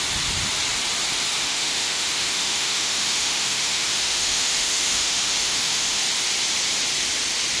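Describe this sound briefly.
Water pouring in a broad sheet over a dam's stepped spillway and splashing onto the rock below: a steady, heavy rushing hiss, with a few brief low rumbles mixed in.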